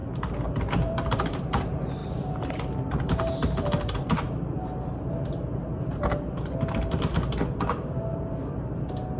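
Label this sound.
desk work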